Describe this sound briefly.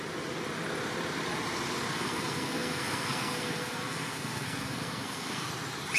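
Steady rushing outdoor background noise.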